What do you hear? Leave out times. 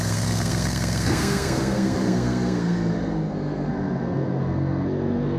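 Top Fuel dragster's supercharged nitromethane V8 running steadily and very loud at the starting line.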